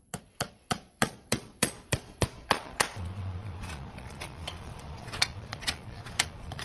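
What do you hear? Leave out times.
Farrier's hammer tapping horseshoe nails into a hoof wall.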